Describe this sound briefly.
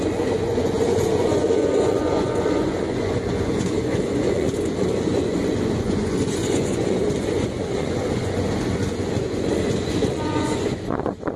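Passenger coaches of an Indian Railways express train rolling past close by: a loud, steady rumble of steel wheels on the rails. Faint brief high tones come through a few times.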